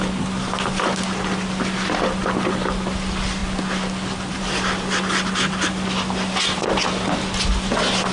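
Round bootlaces on a leather work boot being tied by hand: soft rustles and small ticks as the laces are pulled and looped, with a few sharper taps about six and a half seconds in. A steady low hum runs underneath.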